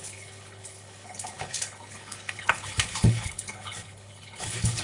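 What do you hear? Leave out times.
A spatula stirring prawns in a creamy sauce in a bowl.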